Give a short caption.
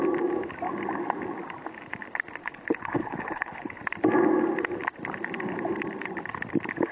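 Water heard through a camera held underwater.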